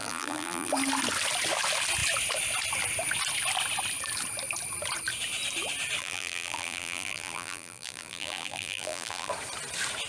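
Water splashing and trickling as large giant gouramis flap and thrash in shallow water held in a net, with many small irregular splashes.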